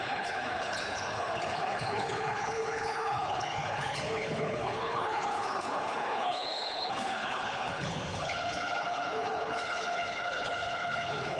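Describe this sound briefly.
Live futsal play in an echoing sports hall: the ball thudding off feet and the wooden court while players and spectators call out.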